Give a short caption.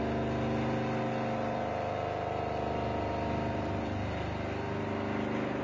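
CNC vertical machining center milling metal under flood coolant. The cutter gives off a steady pitched whine with several overtones over the hiss of the coolant spray.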